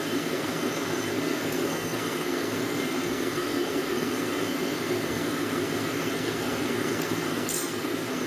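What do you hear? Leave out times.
AEG electric stand mixer running steadily at constant speed, its motor and beater working a mixture in the steel bowl.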